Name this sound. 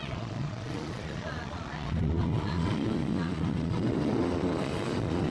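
motorcycle engine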